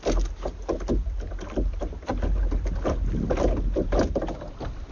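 Water splashing around a canoe, with many irregular small splashes and knocks, and a steady low rumble of wind on the microphone.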